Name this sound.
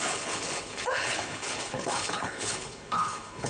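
vocal cries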